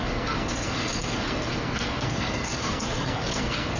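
Chewing and mouth smacks of someone eating chicken nuggets and tater tots close to the microphone: a run of short, crackly smacks and clicks, bunched about a second in and again around three seconds in.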